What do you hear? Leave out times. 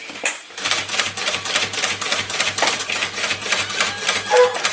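Industrial lockstitch sewing machine stitching a leather strap onto canvas.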